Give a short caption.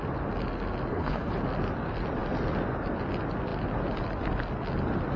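Steady rumble of a bicycle rolling over pavement, with wind on the microphone. A few sharp clicks or knocks cut through.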